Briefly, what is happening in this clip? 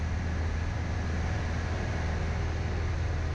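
Steady drone of a small training airplane's engine and propeller, heard inside the cabin in flight, with a strong low hum that does not change.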